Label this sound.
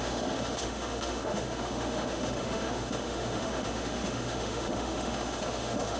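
coffee percolator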